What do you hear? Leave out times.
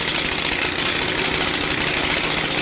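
Portable concrete mixer's engine running steadily at an even idle, with no change in speed.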